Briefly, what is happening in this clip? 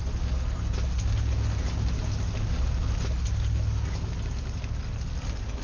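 Wind buffeting the microphone outdoors: a loud, uneven low rumble with a steady hiss over it and a few faint clicks.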